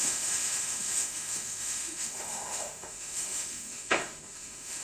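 Dry shredded kadayıf pastry rustling and crackling as it is pressed by hand into a small cup, with one sharp knock about three and a half seconds in.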